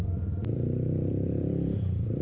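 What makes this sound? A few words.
motorcycle exhaust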